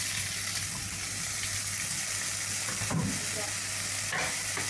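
Pieces of cooked chicken sizzling in hot olive oil in a frying pan, a steady hiss as they heat through. A couple of light knocks about three and four and a half seconds in.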